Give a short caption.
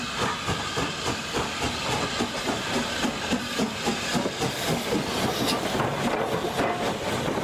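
Southern Railway S15 4-6-0 steam locomotive No. 825: first a steady hiss of escaping steam.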